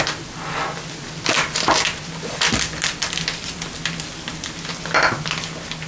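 Disposable plastic piping bag filled with red bean paste crinkling as gloved hands lift it and twist its top closed, in several irregular bursts with pauses between.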